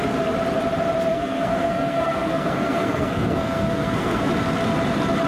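Electric train at a station platform, a steady whine over a low rumble.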